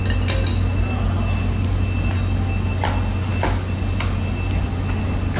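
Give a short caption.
A heavy curved blade chopping into a large bluefin tuna.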